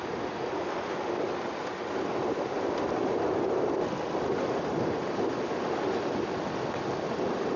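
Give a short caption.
A vehicle driving on a snow- and ice-covered road: steady tyre and road noise, with small scattered clicks and gentle swells in level.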